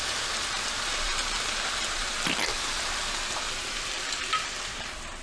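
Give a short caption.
Chicken and pad Thai sauce sizzling steadily in a hot nonstick frying pan.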